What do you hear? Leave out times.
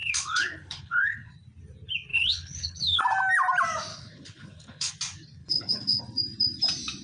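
Caged songbirds chirping and whistling in short, varied phrases and glides, with sharp flutters of wings against the cages. A steady low rumble sits underneath.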